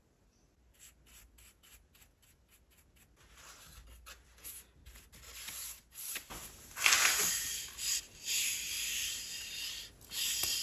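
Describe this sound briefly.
A bristle paintbrush stroking oil onto a wooden hammer handle: quiet, scratchy brush strokes.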